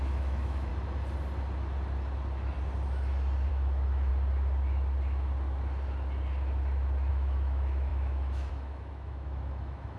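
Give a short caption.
JR Shikoku 1000 series diesel railcar standing at the platform with its engine idling, a steady low hum.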